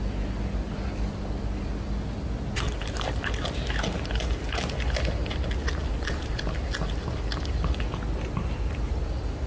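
Domestic cat chewing on a rat it has caught: irregular sharp crunching clicks that start about three seconds in and keep on, over a low steady hum.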